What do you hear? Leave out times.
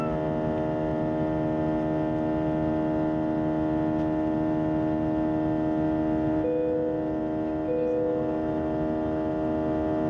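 Airbus A320 cabin noise in flight: the steady drone of the jet engines, with several steady humming tones over a low rumble.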